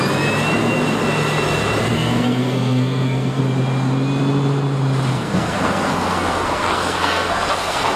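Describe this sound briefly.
OXE300 diesel outboard driving a workboat hard through choppy water, with rushing water and spray.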